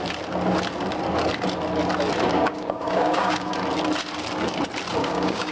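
Twin-shaft clawed shredder crushing branches, a dense, irregular crackling and snapping of splintering wood over a steady machine hum.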